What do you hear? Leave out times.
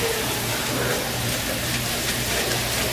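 Gloved hands working raw ground meat in a stainless steel bowl on a scale: soft handling noises and a few light clicks.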